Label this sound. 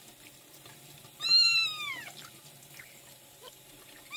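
kitten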